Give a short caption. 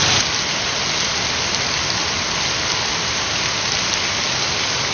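Heavy rain pouring onto a flooded road, a steady hiss of rain on standing water.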